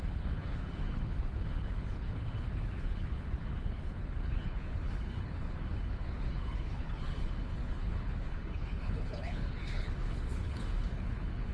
中山區林森公園, Taipei City - soundwalk
Walking through the park from the corner, Traffic Sound, Walking towards the north direction